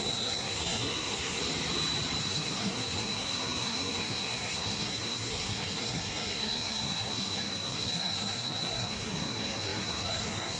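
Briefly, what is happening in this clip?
Corn flakes production machinery running steadily: the electric motors of the extruder and the belt-driven flaking roller mill, with a steady high whine over the even machine noise.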